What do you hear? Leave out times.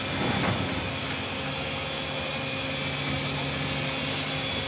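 Steady machine noise.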